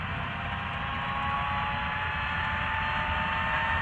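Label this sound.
tractor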